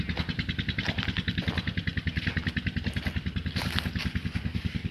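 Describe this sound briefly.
Belarus 510 tractor's diesel engine idling with an even, rapid beat.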